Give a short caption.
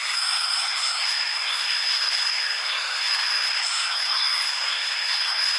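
Tropical night chorus of crickets and other insects: a steady high trill over a dense, even buzzing, dotted with many brief chirps and short rising calls.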